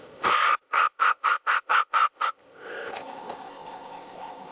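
A duck's quack series: one long quack followed by seven short, evenly spaced quacks, about four a second, in the pattern of a mallard hen's call.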